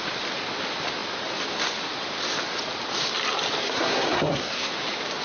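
Leaves and brush rustling and twigs crackling as someone pushes through dense undergrowth on foot. The rustling grows louder and rougher from about three to four and a half seconds in, and again near the end.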